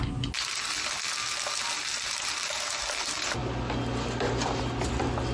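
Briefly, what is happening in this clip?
Clicks and handling knocks.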